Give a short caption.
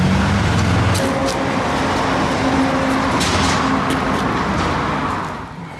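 Street traffic.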